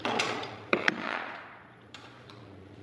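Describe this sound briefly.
Irregular metal clanks and knocks of tools and workpieces being handled and tapped in a machine shop, some sharp and loud, over a steady low machine hum.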